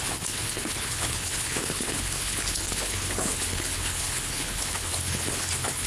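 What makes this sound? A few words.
rain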